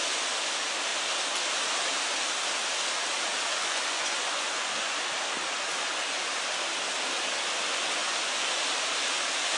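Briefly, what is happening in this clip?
Steady hiss of falling rain.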